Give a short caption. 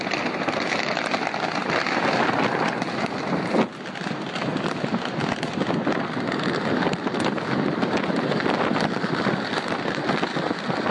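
Many fireworks going off at once: a constant din of overlapping bangs, pops and crackles, with no let-up.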